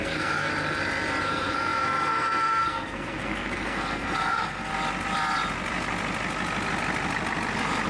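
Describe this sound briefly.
Engine of a Ford E-350 bus running steadily with a moaning note, which the owner thinks may come from a front wheel sitting in a deep hole and loading the drivetrain.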